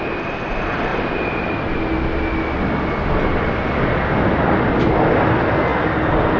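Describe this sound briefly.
Twin turbofan engines of a Boeing 767 airliner at takeoff thrust.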